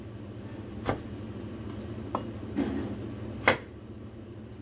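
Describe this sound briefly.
Chinese cleaver chopping on a cutting board.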